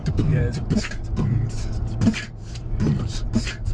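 Beatboxer demonstrating mouth-made flam snares, two snare sounds such as a "PF" and a "K" landing almost together, in a run of sharp strokes about two a second. A car's steady low running hum sits underneath, heard inside the cabin.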